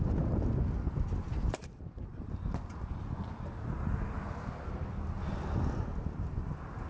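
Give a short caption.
Wind buffeting the microphone with a steady low rumble.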